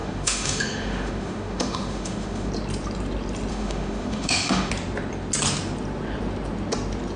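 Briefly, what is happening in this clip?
Wet, sharp slurps as small snails are sucked off a skewer and out of their shells.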